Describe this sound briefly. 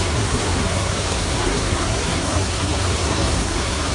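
Steady, loud roar of a jet aircraft in flight, heard from inside the cabin: engine drone and rushing airflow, heaviest at the low end, unchanging throughout.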